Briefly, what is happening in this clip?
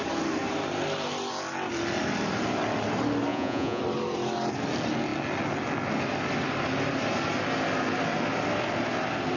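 A field of dirt-track V8 stock cars racing, their engines running hard in a steady din.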